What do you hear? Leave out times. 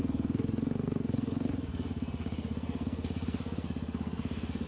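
Yamaha Raptor 700 quad's single-cylinder four-stroke engine running under throttle while being ridden, heard from the rider's seat. The engine note holds fairly steady, with its pitch shifting now and then as the throttle changes.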